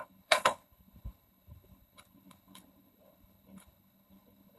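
Hard plastic clicks and knocks from a toy tricycle wheel being fitted on its metal axle and an orange plastic hub cap pressed into it. A sharp pair of clicks about half a second in is the loudest, followed by a few lighter scattered ticks.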